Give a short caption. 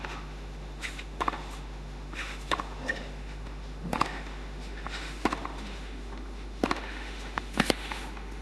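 Tennis rally on a clay court.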